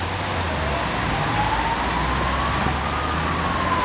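Steady city traffic rumble with a faint siren, one slow wail rising to a peak about three seconds in and then falling.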